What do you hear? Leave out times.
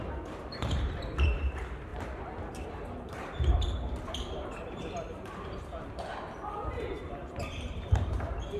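Badminton play in a large sports hall: repeated sharp racket strikes on shuttlecocks and thuds of footwork on the court floor, from this and neighbouring courts, over a background of indistinct voices.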